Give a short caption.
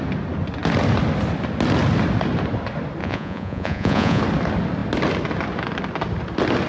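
Fireworks display going off.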